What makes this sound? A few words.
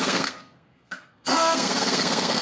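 power tool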